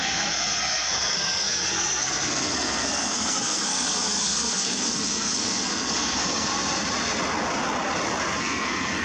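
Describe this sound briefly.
Boeing 757-200 jet airliner flying low overhead on landing approach with its gear down. Loud, steady jet engine noise carries a high whine whose pitch slides as the plane passes over, and the noise fades just after it has gone by.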